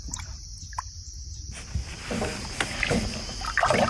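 Water splashing and sloshing as a released bass kicks away from the side of the boat, starting about halfway through and loudest near the end, over a steady high-pitched hiss.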